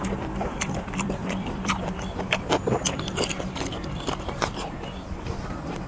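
A man chewing boiled squid with his mouth close to the microphone: repeated wet smacking and clicking mouth sounds.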